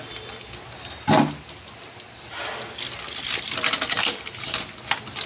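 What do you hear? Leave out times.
Solid ghee being spooned into an empty non-stick kadhai: scattered light clicks and taps of the spoon against the pan.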